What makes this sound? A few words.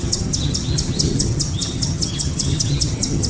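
bird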